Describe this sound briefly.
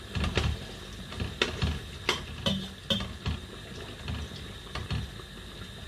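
Kitchen clatter: irregular knocks and clinks of dishes, a plastic container and utensils, over a steady hiss of water running at a kitchen sink.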